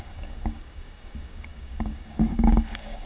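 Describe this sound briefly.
Low, muffled rumbling of water and handling noise from a camera moving in a shallow pool, with scattered soft clicks and knocks.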